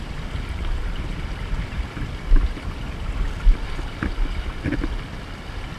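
River water moving and lapping around a small inflatable raft, with wind rumbling on the microphone. Two sharp low thumps come about two and three seconds in.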